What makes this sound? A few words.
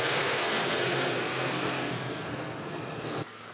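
airplane engine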